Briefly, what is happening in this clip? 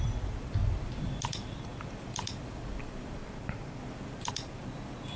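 Computer keyboard typing and clicks while code is being edited: a few separate sharp key or mouse clicks.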